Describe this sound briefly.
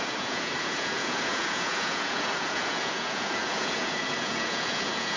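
Freight train cars, covered hoppers and tank cars, rolling past close by: a steady, loud rumble and rattle of steel wheels on the rails, with a faint steady high tone above it.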